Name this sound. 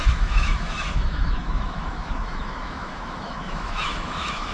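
wind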